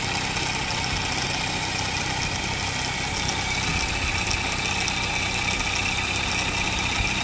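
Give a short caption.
Balloon-powered paper boxer-twin air engine running steadily at about 1000 RPM: a fast, even ticking rattle of the paper pistons and valve, over a constant airy hiss.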